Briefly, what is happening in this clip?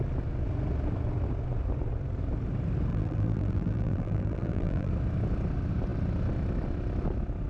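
Peugeot Metropolis three-wheeled scooter riding at road speed: heavy wind buffeting on the microphone over the engine's drone.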